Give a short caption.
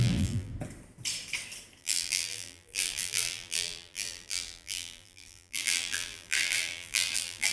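Exhibition drill team performing: rapid runs of sharp slaps, claps and stomps in tight rhythm, with brief pauses and a few heavier thuds.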